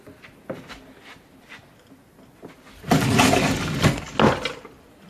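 A wooden dresser drawer sliding open for about a second, then a sharp knock as it hits its stop. Faint clicks and rustling of clothes come before it.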